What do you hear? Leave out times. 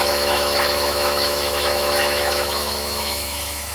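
Small milling machine running, its slot drill cutting a slot in aluminium: a steady motor whine over the hiss of the cut.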